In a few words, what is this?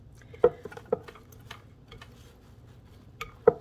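rolling pin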